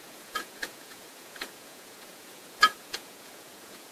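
Sparse, irregular metallic clicks and taps, about six of them with a slight ring, the loudest near three seconds in, from hand work on a bore-head pipe fitting; otherwise near silence.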